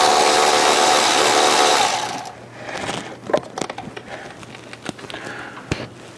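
A small power tool's motor runs with a steady whine, backing out a T30 Torx screw from the throttle body, and stops between one and a half and two and a half seconds in. After that come scattered light clicks and knocks of tools against metal.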